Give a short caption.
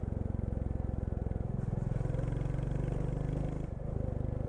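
Royal Enfield Classic 350's single-cylinder 349 cc engine thumping through its exhaust while riding. Its pitch rises and falls a few times with throttle and gear changes.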